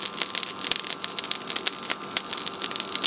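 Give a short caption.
A coal forge fire blown hard by an air blower gives a loud, steady rushing hum with a few held tones.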